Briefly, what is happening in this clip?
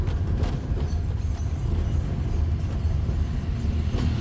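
Engine and road noise of a small van heard from inside its cab while it drives slowly along a street, a steady low rumble.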